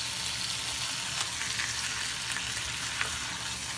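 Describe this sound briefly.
Chicken pieces with ginger and onion frying in a granite-coated nonstick pan: a steady sizzle, with a few light clicks as the pieces are stirred with a spatula.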